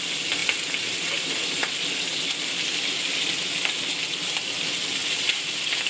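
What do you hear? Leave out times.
Bacon sizzling in hot oil in a frying pan: a steady, crackling hiss. A few sharp clicks sound now and then as wooden chopsticks stir the bacon against the pan.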